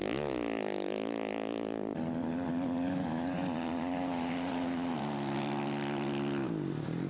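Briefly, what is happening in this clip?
KTM 500 EXC-F dirt bike's single-cylinder four-stroke engine running hard, its pitch repeatedly climbing, dropping and holding as the rider works the throttle along the track.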